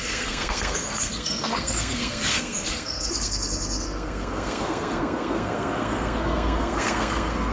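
A small bird chirping high and briefly, with a quick trill about two and a half to three and a half seconds in, over a steady low city rumble; a few faint clicks.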